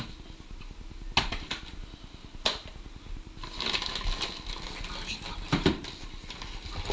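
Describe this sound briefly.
Household handling noise: plastic containers and a chair being knocked and moved.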